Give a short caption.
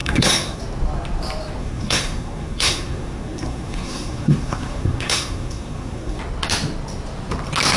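Tegu magnetic hardwood blocks clicking together as they are snapped into place: sharp, separate clicks at irregular intervals.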